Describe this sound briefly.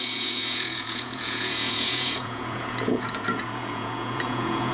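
Wood lathe running.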